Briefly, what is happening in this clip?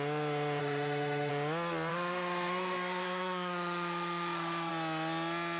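Stihl 044 two-stroke chainsaw with a carbide-tipped chain, held at full throttle while it cuts through a roughly 16-inch maple log.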